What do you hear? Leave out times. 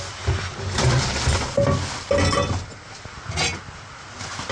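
Dishes, a pan and cutlery clinking and clattering as they are set into a dishwasher's wire racks.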